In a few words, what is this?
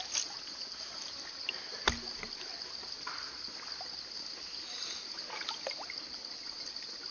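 stream water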